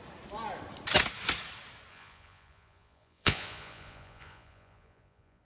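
Ceremonial muskets firing a salute volley: two sharp reports close together about half a second in, then a single louder report a couple of seconds later, each followed by an echo dying away.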